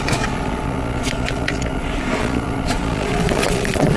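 Handling noise inside a car: a few light clicks about a second in, then louder rustles and knocks near the end.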